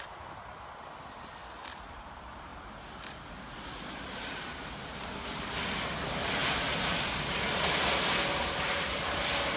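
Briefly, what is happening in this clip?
Boeing 777-200ER's GE90 jet engines during the landing rollout.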